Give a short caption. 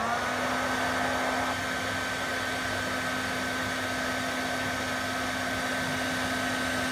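Hair dryer running: a steady rush of air with a motor whine.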